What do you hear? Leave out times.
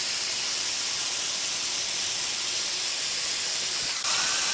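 Handheld power tools cutting and grinding hardwood. A bar-type power cutter notching the base runs with a steady high whine.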